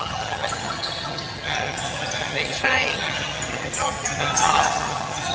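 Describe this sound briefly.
A basketball dribbled and bouncing on a hardwood gym floor during play.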